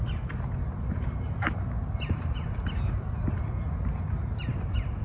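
Birds calling with short, sharp chirps scattered throughout, over footsteps on a paved path and a low rumble. A single sharp click about one and a half seconds in.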